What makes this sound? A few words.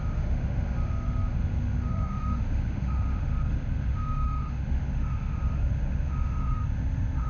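backup alarm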